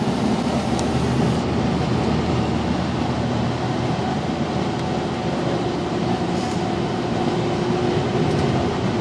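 Cabin noise inside a 2012 Gillig Low Floor hybrid bus with a Cummins ISL9 diesel and Allison H 40 EP hybrid drive: steady engine and drivetrain running with road rumble. It cuts in suddenly about a third of half a second in.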